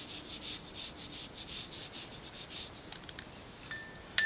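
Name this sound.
paintbrush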